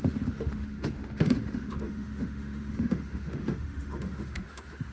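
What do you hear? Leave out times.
Boat engine running with a steady low hum, under scattered light knocks and taps of a knife on a plastic cutting board as raw Spanish mackerel is sliced.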